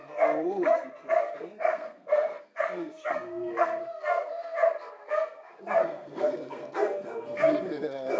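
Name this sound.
dog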